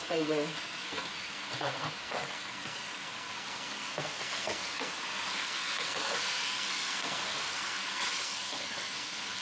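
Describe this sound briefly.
Pork and pickled mustard greens sizzling in a hot wok while a wooden spatula stirs and scrapes them, with short scraping clicks.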